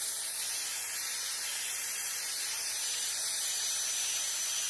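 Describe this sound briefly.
Corded 2 kW vacuum cleaner running at its lowest power setting, a steady rushing hiss with a thin high whine, as its nozzle sucks up scattered starch.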